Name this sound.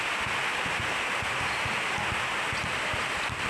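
basketball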